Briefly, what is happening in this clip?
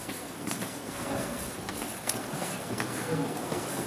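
Indistinct voices of people nearby, with footsteps of people walking through an indoor passage.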